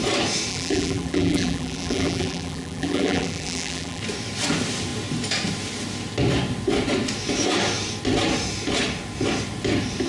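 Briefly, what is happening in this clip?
Flexible palette knife rubbing and scraping oil paint across a stretched cotton canvas in short irregular strokes.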